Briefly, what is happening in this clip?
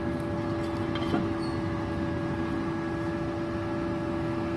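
MultiPro TIG 200A-SA IGBT inverter welder switched on and idling, set to 58 amps: a steady hum with a few constant tones.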